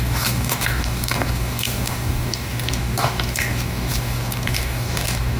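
Shih Tzu chewing a crunchy Hill's Prescription Diet c/d dog treat: a string of faint, irregular crunches and clicks, several a second.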